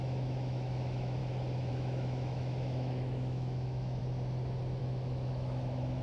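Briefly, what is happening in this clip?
Single-engine propeller plane's engine and propeller droning steadily, heard from inside the cabin, with a strong low hum that holds one pitch.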